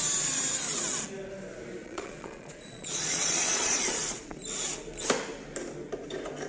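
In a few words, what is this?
cordless drill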